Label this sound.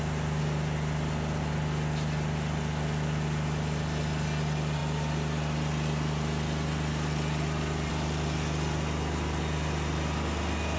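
diesel engine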